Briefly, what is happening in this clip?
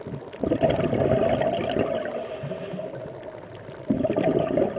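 Water sloshing and churning near the surface, heard through an underwater camera.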